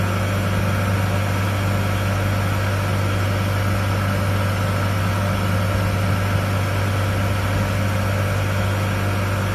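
Ten-spindle high-speed coil winding machine for shaded-pole motor stators running steadily: a constant low hum with a steady high whine over it.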